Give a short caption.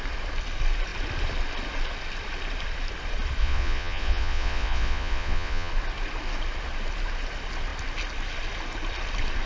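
Fast, shallow river water rushing and rippling steadily over a stony bed close to the microphone, with low rumbles that come and go.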